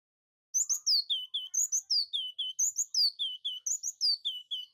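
Male cinereous tit singing: starting about half a second in, the same quick phrase repeats about once a second, five times. Each phrase is a high note sliding down, then two short lower notes.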